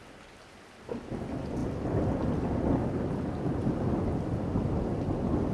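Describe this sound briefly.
Rain falling steadily.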